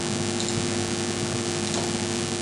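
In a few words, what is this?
computer mouse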